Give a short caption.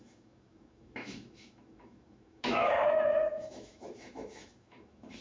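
Chalk being stroked and tapped on a blackboard in short scratchy strokes.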